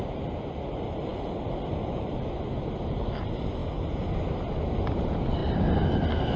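Ocean surf breaking and washing over a rock platform, a steady rushing noise that grows louder toward the end as a bigger wave comes in.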